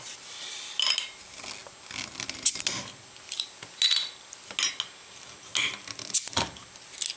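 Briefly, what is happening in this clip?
Beer cans and a glass being handled.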